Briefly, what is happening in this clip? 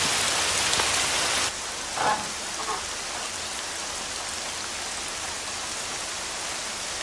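Heavy rain falling steadily with thunder.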